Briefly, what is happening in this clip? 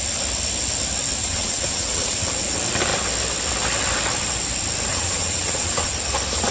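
Insects calling in the vegetation.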